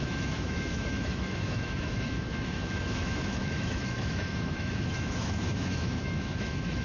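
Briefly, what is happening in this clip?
Freight train cars rolling past, wheels clacking over the rail joints, with a thin steady high wheel squeal.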